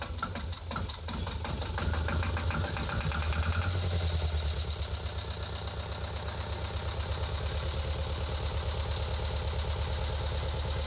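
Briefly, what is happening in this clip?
Inboard marine diesel engine running at idle, a steady low chugging made of rapid even firing pulses.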